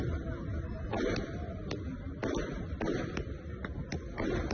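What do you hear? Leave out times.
A 100-shot firework cake firing in quick succession.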